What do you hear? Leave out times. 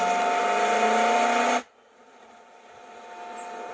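A long, loud horn blast of several notes sounding together as one steady chord.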